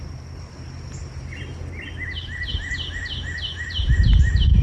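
A small bird singing a run of short falling chirps, about three a second, starting about one and a half seconds in, with a thin steady high tone above them. Under it all is a low outdoor rumble that swells louder near the end.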